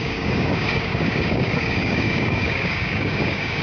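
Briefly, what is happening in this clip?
Wind buffeting the microphone over the diesel engine of a Caterpillar crawler bulldozer running as it tracks away across loose dirt, with a steady high whine.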